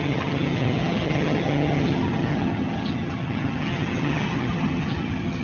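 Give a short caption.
A motor running with a steady low hum.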